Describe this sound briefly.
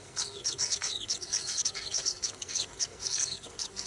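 Common kingfisher in its nest burrow.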